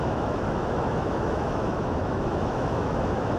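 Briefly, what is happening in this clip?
Bow River's falls and rapids rushing: a loud, steady roar of water, even throughout, with most of its weight in the low and middle range.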